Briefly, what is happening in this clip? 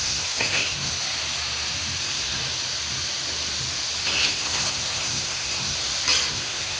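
Sliced potatoes deep-frying in hot oil in a large black wok, a steady hiss of bubbling oil. Several brief, sharper clinks and scrapes come through it as a metal skimmer stirs the potatoes against the pan.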